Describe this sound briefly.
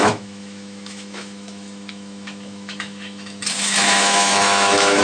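High-voltage output of a microwave oven transformer arcing across its electrodes to a nail.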